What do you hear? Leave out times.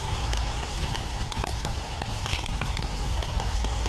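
Wood fire crackling: scattered sharp pops and snaps over a steady hiss, with a low rumble underneath.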